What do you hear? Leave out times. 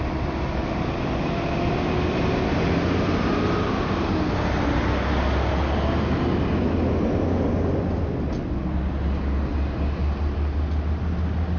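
Road traffic: cars and heavy diesel trucks, a loaded log truck among them, driving past with engine and tyre noise.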